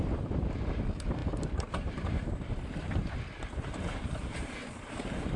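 Wind buffeting the microphone: a loud, uneven low rumble, with a few light clicks about one to one and a half seconds in.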